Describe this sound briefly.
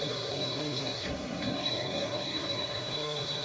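3D printer's stepper motors whining with several steady tones while it prints a long, thin strip.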